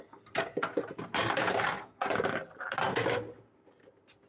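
Metal pots and lids clattering as they are moved about in three or four loud bursts, as someone digs out the lid for a cooking pot.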